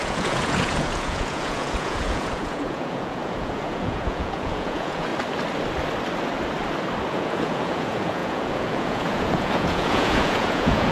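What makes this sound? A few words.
river rapids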